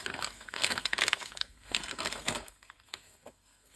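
Small clear plastic bag of spare laces crinkling as gloved hands handle it. The dense crackling dies down about two and a half seconds in, leaving a few faint ticks.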